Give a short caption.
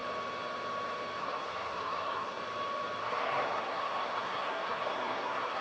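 A large car ferry's machinery running as the ship comes alongside: a steady mechanical drone with a constant high whine over a low, even throb.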